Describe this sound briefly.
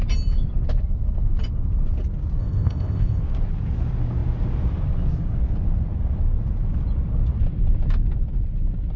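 Pickup truck driving, heard from inside the cab: a steady low engine and road rumble.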